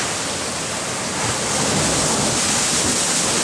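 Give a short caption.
Ocean surf breaking on a shallow reef.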